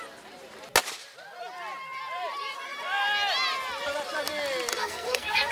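A single sharp bang about half a second in, then a crowd of children's high voices shouting and cheering over one another as they set off running.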